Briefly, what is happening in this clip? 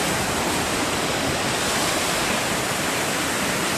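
Heavy surf: waves breaking and churning steadily in rough sea, with wind on the microphone.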